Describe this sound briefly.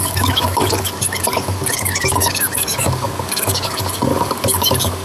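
Water lapping and splashing against plastic kayak hulls, with scattered small knocks and clicks of hulls and paddles bumping among kayaks rafted up together.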